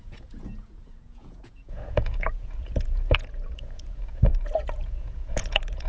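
Muffled sound from a camera held under the water: a low rumble of moving water with a series of sharp knocks and clicks, starting about one and a half seconds in, the strongest knock near the middle.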